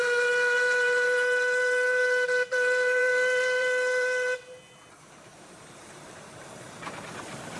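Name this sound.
steam train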